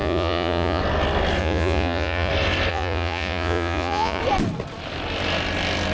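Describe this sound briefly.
Propeller aircraft engine droning as planes fly past.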